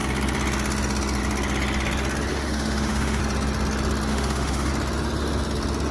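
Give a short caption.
Caterpillar E200B excavator's diesel engine running steadily as it digs and loads dirt into a dump truck.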